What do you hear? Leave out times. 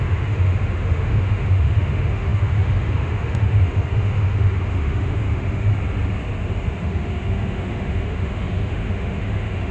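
Airbus A320neo cabin noise in cruise: a steady low drone of engines and airflow with an even rush of air above it, unchanging throughout.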